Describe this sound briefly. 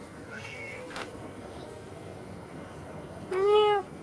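Domestic cat meowing.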